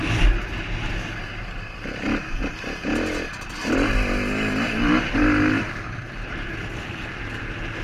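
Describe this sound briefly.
KTM motocross bike's engine, recorded on the rider's helmet, revving up and down as it is ridden round a dirt track.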